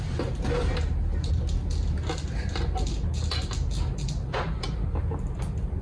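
Small plastic clicks and taps, irregular and scattered, as a spear accessory is worked into the hand of a 1:6 scale action figure. A steady low hum runs underneath.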